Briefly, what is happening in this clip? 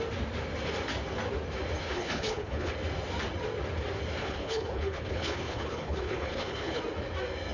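Coal hopper wagons of a freight train rolling past on steel wheels: a steady rumble broken by irregular clanks and clacks over the rail joints.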